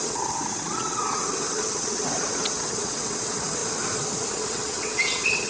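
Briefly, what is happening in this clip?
Steady high-pitched chorus of summer insects.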